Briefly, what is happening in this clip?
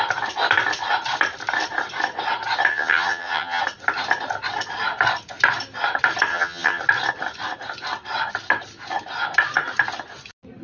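A stone roller (nora) is rubbed back and forth over a stone grinding slab (sil), crushing ginger and green chillies into a wet paste.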